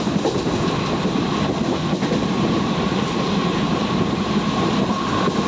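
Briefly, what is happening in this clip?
Circar Express passenger coach running at full speed: a steady rumble and rush of wheels on rails with the clack of rail joints.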